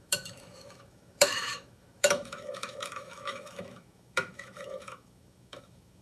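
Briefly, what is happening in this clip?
Metal spoon stirring liquid in a ceramic bowl, scraping round the bottom in stretches that stop and start, with sharp clinks of the spoon against the bowl now and then.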